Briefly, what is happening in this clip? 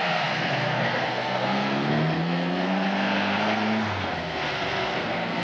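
Folkrace car engine run hard.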